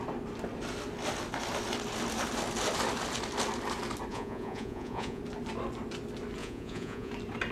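Dogs' claws clicking and pattering on a concrete floor, faint and irregular, with a steady hum in the background.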